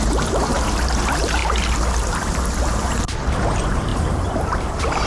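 Pond water sloshing and splashing lightly around people wading chest-deep, over a steady low rumble.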